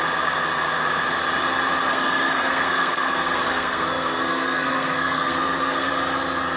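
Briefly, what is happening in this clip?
Aerocruiser SA-1100 hovercraft's engine and fans running steadily under way.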